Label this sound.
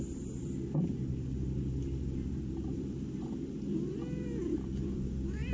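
cat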